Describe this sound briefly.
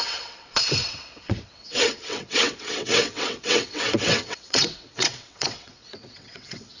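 Handsaw cutting a square timber beam by hand, in four bursts of quick back-and-forth strokes.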